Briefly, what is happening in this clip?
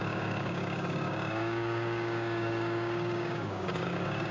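A 1973 Ski-Doo Elan 250 twin snowmobile's two-stroke engine runs under way.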